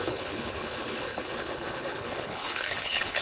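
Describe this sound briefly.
Tap water running into a bowl of rice to rinse it, heard in several stretches that start and stop abruptly.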